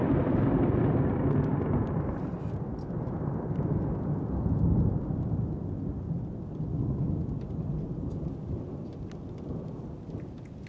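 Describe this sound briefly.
Thunder from a positive cloud-to-ground lightning strike about 2 km away.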